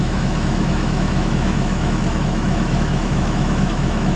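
Crane engine running steadily under load while it holds roof bearers in place, a continuous low rumble with no distinct knocks or changes.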